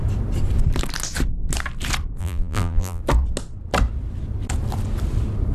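Hands squishing and poking a glossy slime, making an irregular run of sharp wet clicks and pops as air trapped in the slime is squeezed out, over a low squelching handling noise.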